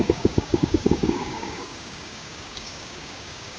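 Computer keyboard typing: a quick run of about ten keystrokes over the first second and a half, then near silence.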